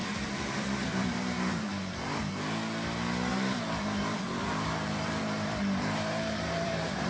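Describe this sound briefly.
Quad bike (ATV) engines revving up and down while driving through deep muddy water, with the rush and splash of water thrown by the wheels. The engine pitch drops and climbs again several times.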